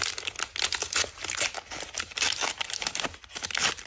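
Crinkly toy blind-bag wrapper being crumpled and torn open by hand, a dense run of irregular crackles with a brief lull about three and a half seconds in.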